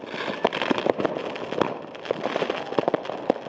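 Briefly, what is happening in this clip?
Consumer fireworks and firecrackers set off all around: a dense, unbroken crackle of bangs and cracks.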